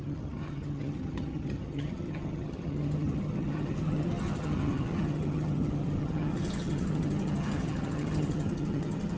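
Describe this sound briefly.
Heuliez GX 337 city bus, heard from inside the cabin, pulling away and accelerating through its ZF automatic gearbox.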